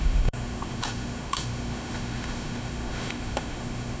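A few sharp clicks and knocks of a Vepr AK-pattern rifle being handled, with two clicks about a second in and a fainter one near the end, after a brief low rumble at the start.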